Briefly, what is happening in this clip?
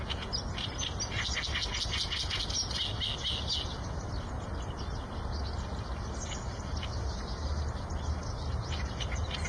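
Reed warbler singing.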